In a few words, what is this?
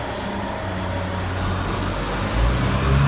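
microphone handling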